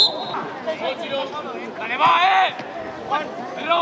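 Voices, mostly low talk, with one louder call a little past two seconds in and a brief high tone just after the start.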